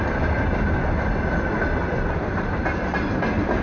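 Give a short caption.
Freight wagons rolling past at speed.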